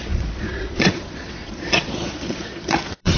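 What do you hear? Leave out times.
A hand tool chopping.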